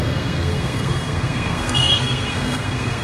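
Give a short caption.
Street traffic noise: motorbikes and cars passing, a steady low rumble.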